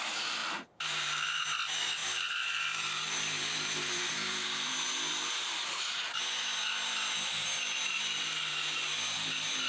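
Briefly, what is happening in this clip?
DeWalt corded jigsaw cutting plywood along a curved template line, its motor running steadily.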